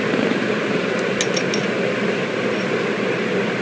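Steady hiss of room noise, with a few faint light clicks a little over a second in.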